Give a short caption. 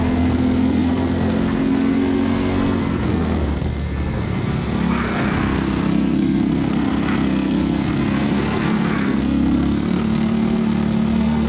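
Onboard sound of a Briggs & Stratton single-cylinder four-stroke racing kart engine running hard at speed.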